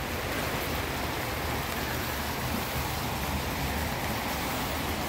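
Steady outdoor background noise: an even hiss over a low rumble, with no distinct events.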